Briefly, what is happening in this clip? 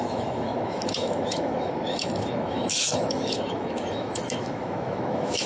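Handling noise from a spinning rod and reel: several sharp clicks and knocks.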